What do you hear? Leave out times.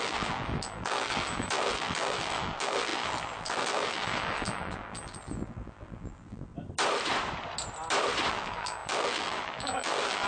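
Gunshots from a snub-nosed (2-inch barrel) .357 Magnum revolver firing .38 Special rounds, each a sharp crack that dies away quickly.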